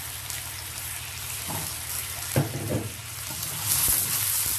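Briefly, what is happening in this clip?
Eggplant pieces frying in hot oil with tomato and spices, sizzling steadily while being stirred.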